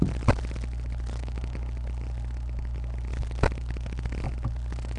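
Steady electrical hum and hiss from a webcam microphone, with a few sharp clicks and knocks as someone moves about right next to the computer.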